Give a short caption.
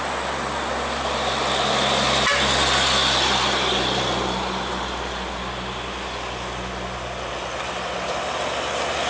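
Heavy diesel trucks passing on a hill road one after another, their engine and tyre noise swelling and fading.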